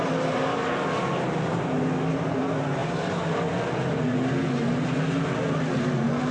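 Winged sprint cars racing on a dirt oval, their V8 engines running loud and overlapping. Several engine notes rise and fall as the cars pass and go through the turns.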